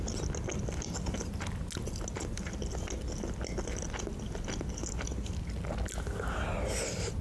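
Close-miked chewing: a person eating with the mouth closed, making irregular wet clicks and smacks, with a few louder ones near the end.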